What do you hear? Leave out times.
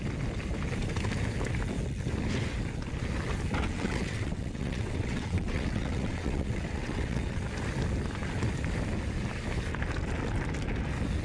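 Wind buffeting a handlebar-view action camera's microphone as a hardtail mountain bike rides down dirt singletrack, over a steady low tyre rumble with scattered short knocks and rattles from the bike.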